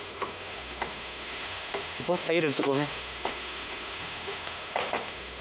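Sliced onions, tomatoes and green chillies frying in oil in an aluminium pressure cooker, a steady sizzle, while a wooden spatula stirs them with a few light scrapes and taps.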